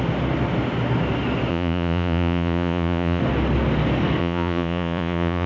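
Steady road traffic: the continuous low rumble of many car, bus and motorbike engines and tyres moving through a busy city roundabout.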